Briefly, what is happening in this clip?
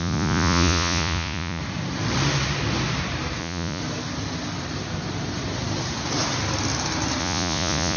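Racing engines running on a race track, swelling louder and fading again several times as cars pass close by.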